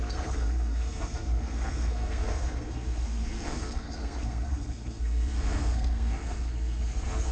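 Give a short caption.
Portable dishwasher running its wash cycle, heard from inside the tub: water spraying and splashing over the racks.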